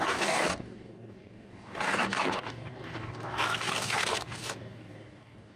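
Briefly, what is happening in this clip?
A car tyre rolls over objects and crushes them in several separate bursts.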